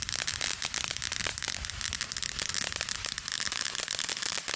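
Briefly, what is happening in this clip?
Consumer fireworks cake firing fan-shaped sprays of gold sparks.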